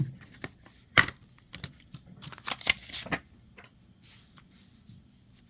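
A plastic Blu-ray case being handled and opened: a few sharp plastic clicks and snaps, the loudest just after the start, with a stretch of rustling in the middle.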